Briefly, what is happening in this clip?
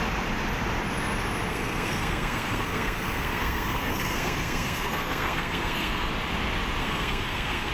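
Steady city road traffic.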